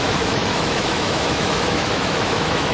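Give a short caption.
Small waterfall cascading over boulders into a river: a steady, even rush of splashing water.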